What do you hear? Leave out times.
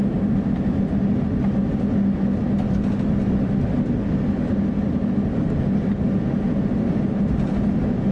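Cabin noise inside an Airbus A350-900 taxiing. The Rolls-Royce Trent XWB engines run at low taxi power, mixed with the cabin air system, as a steady low hum.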